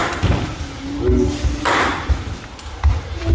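Table tennis ball bouncing with a few scattered light taps, the clearest about one and a half seconds in.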